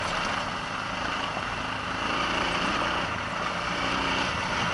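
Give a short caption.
Vehicle engine running steadily while driving up a loose gravel mountain track, mixed with the rush of tyres over the gravel.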